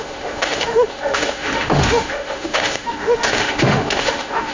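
An unlatched door swinging in the wind and banging against its frame, a knock about every two seconds with faint creaks from the hinges between. The door was not shut properly.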